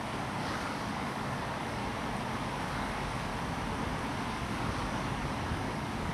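Strong wind blowing across the open water and buffeting the microphone: a steady rush with a choppy low rumble.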